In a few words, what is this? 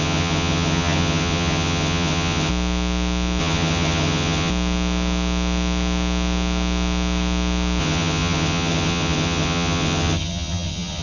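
electrical hum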